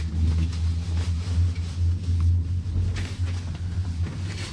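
Steady low droning rumble inside a moving gondola lift cabin, with a few faint brief rustles.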